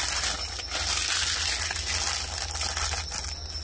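Crinkling and crunching from hands handling kindling and scraps of plastic on an ash-covered wood hearth, building a fire, loudest about a second in and dying away near the end.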